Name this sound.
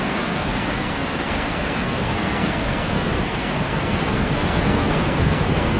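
ocean surf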